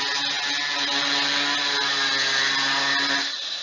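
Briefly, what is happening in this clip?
Electric drill with a hole-cutting punch bit running steadily under load, grinding through a granite countertop.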